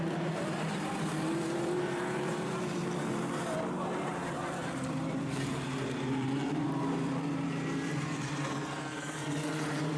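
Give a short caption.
Engines of several compact Outlaw Tuner race cars running laps on a dirt oval, several engine notes overlapping and rising and falling in pitch as the cars accelerate and lift.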